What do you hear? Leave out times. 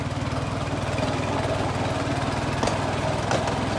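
Motorized rail skate, a small engine-driven rail trolley, running along the track: steady engine and wheel-on-rail noise with a few sharp clicks.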